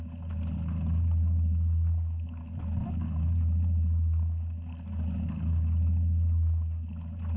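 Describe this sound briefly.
Gentle Annie top-loading washing machine running mid-cycle, heard from inside the tub.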